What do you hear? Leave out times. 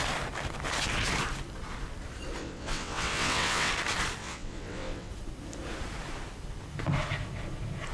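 Paper napkins being rustled and crinkled by hand close to the microphone, in several bursts of crackly rustling.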